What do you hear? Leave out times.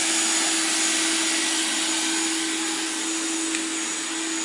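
Automatic hot-air welding machine running, its blower giving a steady hiss with a constant hum as it drives along the banner's edge, welding a rope hem.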